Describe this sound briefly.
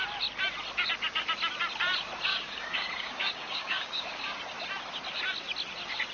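A flock of waterbirds calling.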